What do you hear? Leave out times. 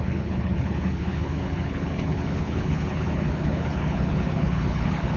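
A steady low mechanical rumble heard inside a motorhome cabin, unchanging throughout, with no speech.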